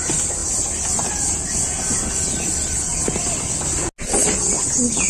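Steady high-pitched insect chorus that breaks off for an instant about four seconds in, with a brief knock just after it resumes.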